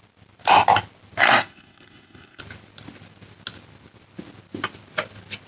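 Hands working a small T8 Torx screwdriver and screw into the plastic cyclone unit of a Dyson Cinetic Big Ball vacuum: two short loud noises about a second apart near the start, then a scatter of faint light clicks of the tool against the plastic.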